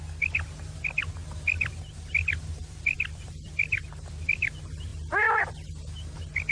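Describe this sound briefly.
Quail calling.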